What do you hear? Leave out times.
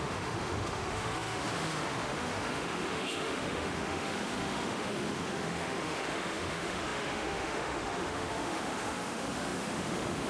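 Twin Pratt & Whitney PT6A-60A turboprop engines of a Beechcraft King Air 350i running steadily at taxi power, propellers turning, as the aircraft taxis along the runway.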